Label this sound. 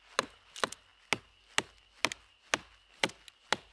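hand saw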